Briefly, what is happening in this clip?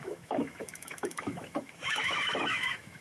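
Water slapping against a small boat's hull in short irregular knocks.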